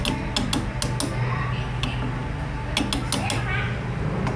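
Wooden chopsticks stirring soup in a stainless steel pot, knocking against the pot's side in quick runs of sharp clicks: one run in the first second, another about three seconds in, and a single knock at the end. A steady low hum runs underneath.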